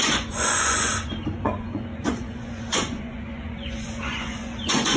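Loaded barbell set down on a rubber floor mat, a short clatter of weight plates. It is lifted again with a few light clicks from the plates, then set down with another clatter near the end.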